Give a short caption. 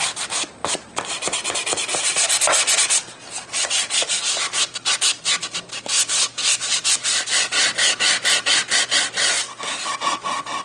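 Hand sanding with 220-grit sandpaper on the finished wood of a small clock case.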